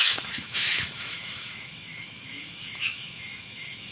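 Crickets chirring steadily in the background, with two brief hissing scrapes in the first second, the louder one first.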